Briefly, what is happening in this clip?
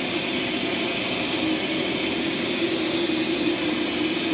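Vertical turret lathe (vertical boring mill) running steadily.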